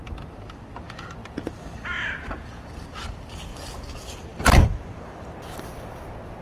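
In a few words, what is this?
car door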